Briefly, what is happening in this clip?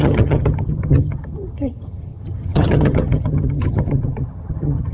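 Agility A-frame of steel frame and composite boards under a rubber skin being run over, heard from on the board: heavy low thumps and rattling as the boards bounce and flex.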